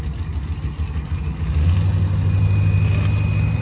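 Diesel pickup truck engine running, getting louder and steadier about one and a half seconds in, when a thin steady high whine joins it.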